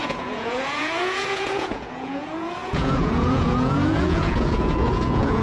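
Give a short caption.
Drift car engine revving hard in quick repeated rising sweeps as the car slides, with tyre squeal.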